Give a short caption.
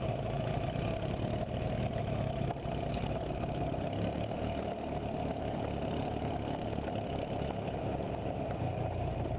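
Can-Am Outlander 650 XMR ATV engine running steadily on the trail.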